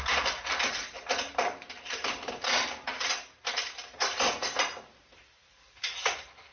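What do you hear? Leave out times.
Plywood sheet being set down and pushed across an aluminium T-slot machine bed, with knocks and thuds of wood on metal.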